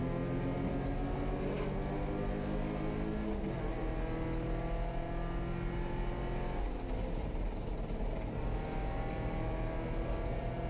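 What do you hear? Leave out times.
Porsche 944 race car's four-cylinder engine under hard acceleration, heard from inside the cockpit. Its pitch climbs steadily through each gear.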